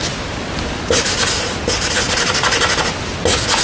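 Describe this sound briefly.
Black felt-tip marker scratching across paper in quick shading strokes, in three spells with short pauses, with a sharp tick now and then as the tip touches down.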